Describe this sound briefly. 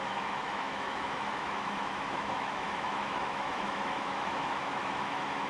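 JR East E231-series electric train running at a steady speed: wheels rumbling on the rails, with a few steady hum tones under the noise.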